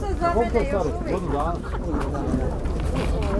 Benkovac, Benkovački sajam, Kroatien - living animals
The section of fowl, rabbits and dogs on the trade fair. Beside the sound of chicken, ducks, goose and songbirds you hear the strapping of adhesive tape, with which the cardboxes are closed, when an animal has been sold.